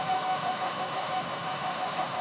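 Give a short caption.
Film projector running: a steady mechanical whir, a constant whine over loud hiss, unchanging throughout.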